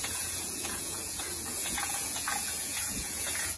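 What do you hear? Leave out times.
Aerosol spray paint can spraying.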